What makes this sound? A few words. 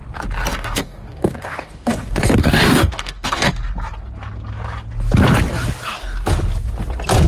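footsteps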